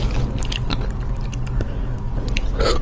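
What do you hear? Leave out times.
Close-miked chewing and mouth sounds of a person eating small spiced sea snails, with many short, sharp clicks scattered throughout.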